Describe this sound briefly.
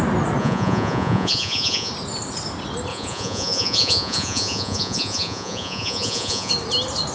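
Songbirds chirping and singing, many short calls and trills overlapping.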